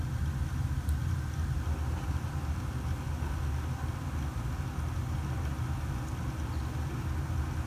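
Steady low machine hum, even throughout, with a couple of faint ticks.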